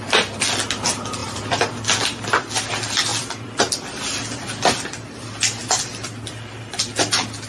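Small cardboard boxes being handled and opened by hand: scattered clicks, taps and rustles of packaging, sharpest about half a second in, over a faint steady low hum.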